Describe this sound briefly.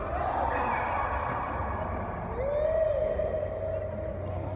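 Doubles badminton rally: rackets hitting the shuttlecock in sharp, irregular cracks, with players' voices around them.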